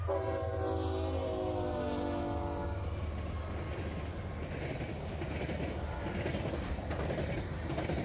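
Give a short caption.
Canadian National freight train passing close by.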